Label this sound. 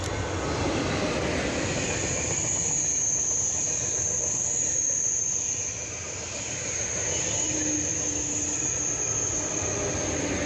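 train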